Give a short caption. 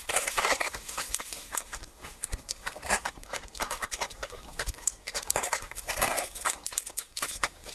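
Close-miked eating of saucy enoki mushrooms: wet chewing and lip-smacking clicks.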